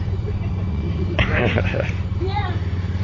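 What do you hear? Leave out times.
An engine idling steadily, a low even hum.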